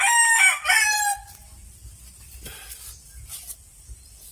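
A rooster crowing once, a single pitched call that ends about one and a half seconds in, followed by faint low background.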